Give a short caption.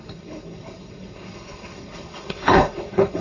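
Kitchenware handled on a worktop.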